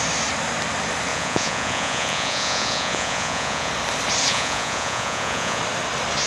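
Steady heavy rain falling, an even hiss with one sharp tick about one and a half seconds in.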